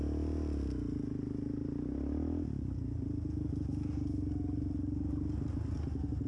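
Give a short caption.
Yamaha Raptor quad's single-cylinder engine running under throttle on a rough trail.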